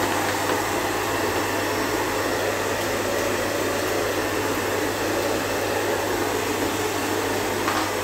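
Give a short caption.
Hand-held hairdryer running steadily with a low hum, softening the melamine film so it can be peeled off the cabinet door.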